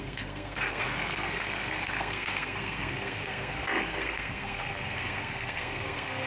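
Raw chicken pieces sizzling as they go into hot oil with browned onions and ginger-garlic paste in a pot, with a sharp knock about three and a half seconds in.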